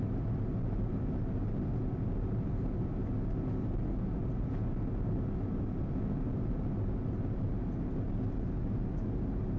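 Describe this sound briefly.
Inside the cabin of an Airbus A330-200 on descent: the steady, loud rumble of the jet engine and rushing air, heard from a seat beside the engine.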